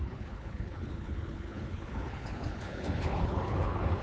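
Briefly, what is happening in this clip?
Tractors and cars driving past one after another: the low drone of tractor diesel engines under the hiss of tyres on a wet road, each swelling and fading as a vehicle passes.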